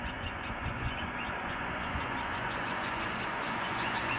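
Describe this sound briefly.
Small birds chirping in fast repeated runs of short, high notes.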